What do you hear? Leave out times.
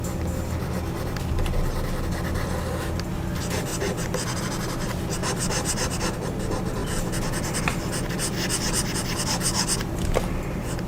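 Pen stylus scratching across a graphics tablet in faint drawing strokes.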